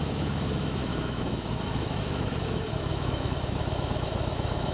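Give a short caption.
Harley-Davidson Night Train's air-cooled V-twin, bored out to 103 cubic inches with a Screamin' Eagle Stage II big bore kit, running steadily under way.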